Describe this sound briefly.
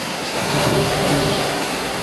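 Ocean surf washing on a shore.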